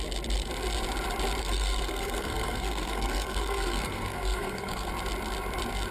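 Ride noise from a bicycle-mounted action camera rolling slowly over stone paving: a steady low rumble of wind on the microphone with rolling hiss. A sharp click comes right at the start.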